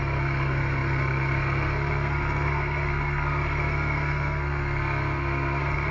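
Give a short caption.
ATV engine running steadily.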